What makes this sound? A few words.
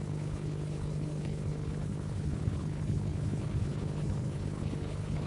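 background noise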